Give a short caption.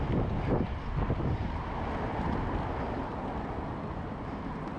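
Steady noise of heavy freeway traffic, with wind buffeting the microphone as the bike moves.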